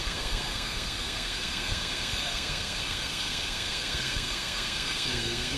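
Steady rushing hiss of a waterfall plunging into its pool, with a person's voice briefly near the end.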